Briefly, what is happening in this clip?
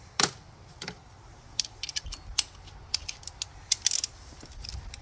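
Metal hand tools clicking and clinking as a socket and extension are fitted onto a ratchet and set on a 12 mm bolt. The clicks come irregularly.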